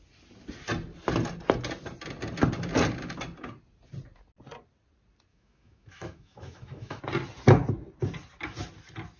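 Canon G5000-series inkjet printer running a print job, a dense rattle of clicks from its paper feed. After a short pause, card is handled on a paper guillotine, with scattered clicks and a sharp knock about seven and a half seconds in.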